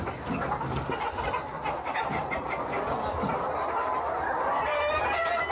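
A large flock of Lohmann Brown laying hens clucking, many overlapping calls at once. A louder, longer call stands out near the end.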